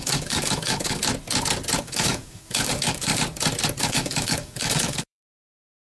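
Typewriter keys clacking in a quick run of strikes, with a short break near the middle, stopping abruptly a little after five seconds in.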